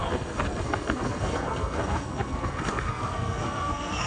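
Steel roller coaster train running along its track: a steady rumble of wheels with continual clattering, and a faint high whine in the second half.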